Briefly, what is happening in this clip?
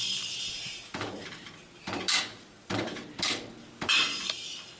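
A child hitting a toy drum kit with drumsticks: about eight uneven strikes on the drums and its small cymbal, each left to ring and fade away.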